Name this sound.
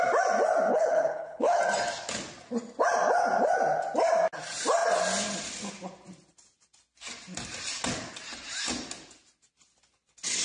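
dog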